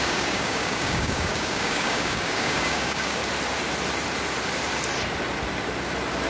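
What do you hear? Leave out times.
Heavy rain pouring down onto a paved street and puddles, a steady dense hiss.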